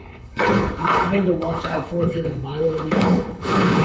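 Metal mower-deck brackets dropped into a plastic bucket with a sharp clatter, followed by rattling and scraping as loose parts are rummaged through in the bucket.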